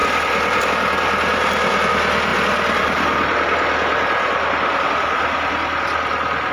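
Massey Ferguson 375 tractor's three-cylinder diesel engine running steadily at low revs.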